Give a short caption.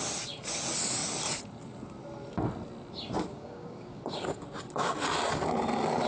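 Aerosol spray can of white primer spraying in short, repeated bursts of hiss, with pauses between, plus a few sharp knocks.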